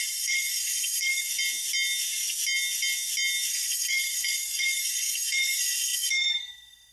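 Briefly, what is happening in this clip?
Locomotive bell sound from an ESU LokSound 5 Micro sound decoder, switched on with F1 and played through the tiny speaker of an N-scale GE U25B model.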